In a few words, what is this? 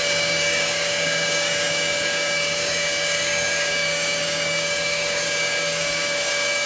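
angle grinder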